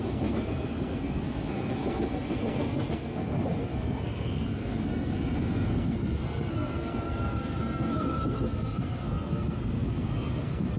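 Electric multiple-unit suburban train with Medha traction electrics running at speed, heard from inside the coach: a steady rumble with wheels clattering and rattling over the track. A faint whine from the traction motors comes in around the middle.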